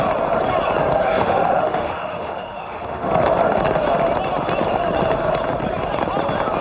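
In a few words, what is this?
horses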